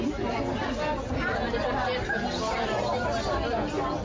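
Chatter of many shoppers talking at once, overlapping voices with no single clear speaker, over a steady low rumble.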